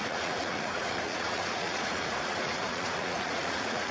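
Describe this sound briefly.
Shallow stream babbling over a riffle: a steady, even rush of flowing water.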